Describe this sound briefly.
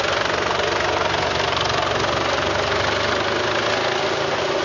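Bruks 1006 ST truck-mounted wood chipper running on its own large diesel engine: a steady, loud drone whose pitch shifts several times.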